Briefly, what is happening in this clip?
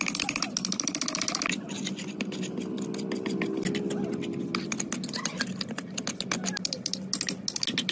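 A metal rod scraping and picking caked dirt and rust off an old BMW gearbox's cast aluminium casing, in scattered clicks and scrapes.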